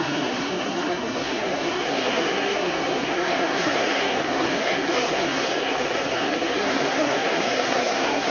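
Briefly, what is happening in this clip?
Gas torch burning with a steady, loud rushing noise as it burns resin off a copper relief panel and anneals the copper.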